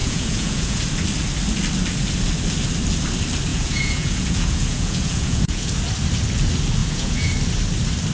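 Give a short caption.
Hailstorm.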